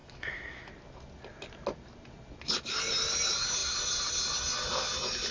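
Kaiweets ES20 electric precision screwdriver running and turning a small screw in a metal instrument case. A click about halfway in is followed by a steady high motor whine lasting about two and a half seconds, which stops shortly before the end. A few faint ticks come before it.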